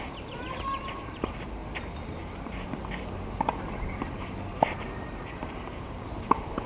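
Tennis balls being struck with rackets on a clay court: single sharp pops about every one to two seconds, as in a rally, over a steady outdoor background.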